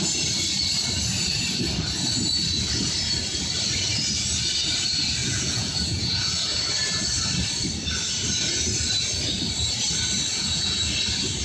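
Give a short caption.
Freight unit train of covered hopper cars rolling past, its wheels squealing steadily and high-pitched on the curving track over a low rumble of wheels on rail.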